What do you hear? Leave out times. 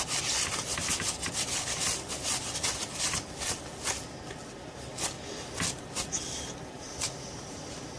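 Fast back-and-forth scrubbing on a laptop motherboard to clean flux residue from around and under the graphics chip.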